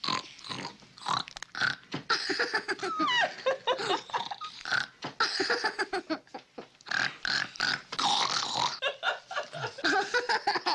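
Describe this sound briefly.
A small boy imitating a pig eating: a long run of short, irregular oinks and grunts from his nose and throat.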